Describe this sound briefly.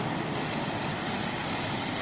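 Jet engine noise from a Boeing 777F, whose GE90 turbofans run as it rolls out just after touchdown.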